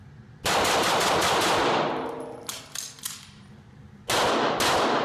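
Pistol fired in quick strings of shots: a fast run starting about half a second in, then shorter groups of two to four shots, each shot ringing on in the echo of an indoor range.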